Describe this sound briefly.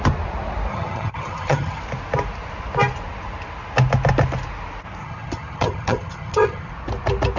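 Car horns of several different cars, among them a Hyundai and a Mazda, honked one after another. Most are quick short taps, some in fast clusters, with a few longer honks.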